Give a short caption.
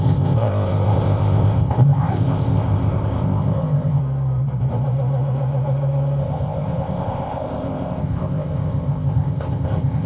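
Peugeot 207 rally car's engine at full stage pace, revving hard up and down with quick drops in pitch at the gear changes and corners.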